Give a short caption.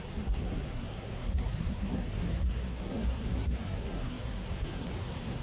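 Steady rain with rumbling thunder: a storm ambience.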